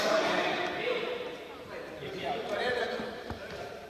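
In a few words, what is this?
voices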